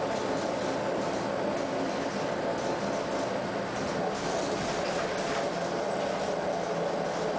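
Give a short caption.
Scania L94UB bus's DC9 five-cylinder diesel engine running steadily at cruising speed, with road and tyre noise, heard from inside the passenger cabin.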